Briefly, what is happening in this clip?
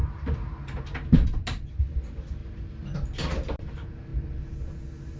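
Train cab sounds: a series of sharp clicks and knocks.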